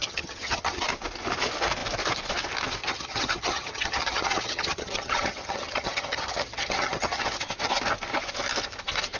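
Motorcycle wiring being handled by hand: cables rustling and scraping, with plastic connectors and cable holders clicking as the wires are pressed into place. The clicks come in a quick, irregular patter.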